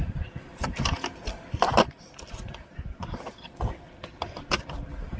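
Hard plastic tank-kit puzzle pieces clicking and knocking on a desk as they are handled, with a paper instruction sheet rustling. Irregular clicks and brief rustles, the loudest about one and a half seconds in.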